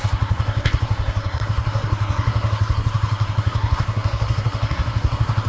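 Motorcycle engine running at low revs with a steady, evenly pulsing thump, as the bike is eased slowly down a steep, rocky track.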